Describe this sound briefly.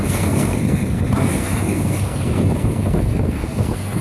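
Rigid inflatable boat under way: a steady outboard engine hum beneath wind buffeting the microphone and the rush of spray off the hull.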